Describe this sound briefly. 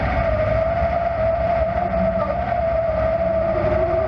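Dirt-track stock car's engine running steadily at low speed, heard from inside the cockpit.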